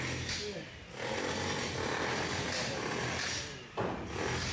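A man talking, over a steady mechanical clatter and hum.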